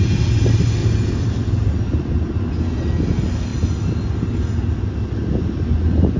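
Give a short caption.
Norfolk Southern diesel locomotives approaching under power, their engines a steady low drone.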